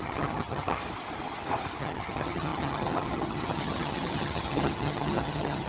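Steady rush and roar of floodwater pouring through a dam's open spillway gates, the gates raised to release floodwater downstream.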